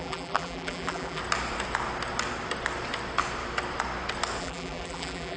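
Table tennis ball clicking against paddles and the table in a steady warm-up rally, a quick, even run of sharp clicks, about four a second. A steady low hum runs underneath.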